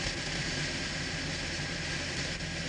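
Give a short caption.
Triumph Rocket III motorcycle engine running steadily while riding at street speed, under constant wind and road rush on the handlebar camera.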